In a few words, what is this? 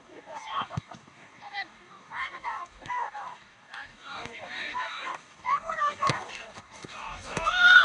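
shouting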